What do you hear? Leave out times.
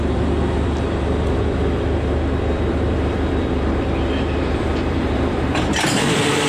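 Diesel engine of a railway track-maintenance motor car running steadily with a low hum while it shunts a rake of flat wagons.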